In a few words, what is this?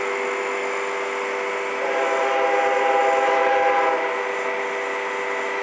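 train horn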